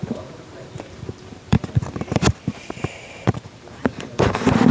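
Handling noise from a handheld camera being moved and turned around: a series of sharp knocks and clicks, with a louder, denser rustling cluster near the end.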